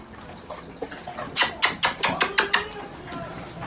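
A quick run of seven sharp clicks, about six a second, starting about one and a half seconds in and lasting roughly a second.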